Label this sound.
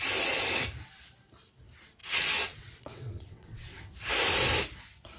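aerosol spray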